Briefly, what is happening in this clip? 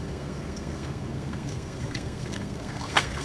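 Shallow muddy water sloshing and splashing as a cast net is handled and gathered up, with a few short sharp splashes and a steady low wind rumble on the microphone.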